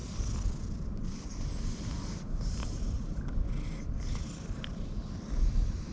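A tabby-and-white cat purring and snorting heavily through its nose while being stroked, with a breath about once a second.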